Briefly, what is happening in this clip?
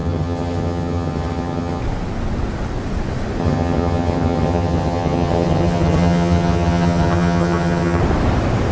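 Sea surf breaking on the beach.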